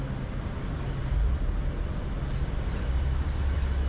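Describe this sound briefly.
City street traffic: road vehicles running past in a steady wash of engine and tyre noise.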